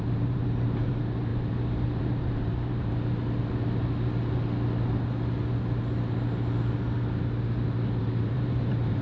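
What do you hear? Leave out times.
An engine running steadily at idle, a constant low hum that does not change in pitch or level.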